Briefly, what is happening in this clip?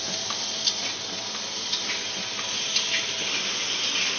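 Ryobi 3302H two-colour offset printing press running at speed.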